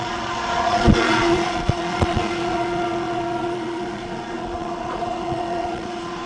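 Kellenberger universal cylindrical grinder standing idle with its grinding wheels switched off: a steady machine hum holding several fixed pitches. A sharp metallic knock comes about a second in, followed by a couple of lighter taps and one more tap near the end.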